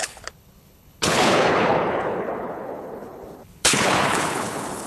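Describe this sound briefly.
A few light clicks of a bolt-action rifle being readied.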